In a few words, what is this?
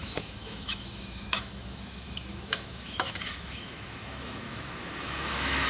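spoon and traffic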